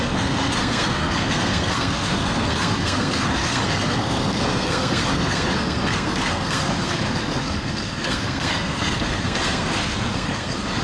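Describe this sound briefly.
Freight train wagons rolling past: a steady rumble of steel wheels on rail, with irregular clicks as the wheels cross rail joints.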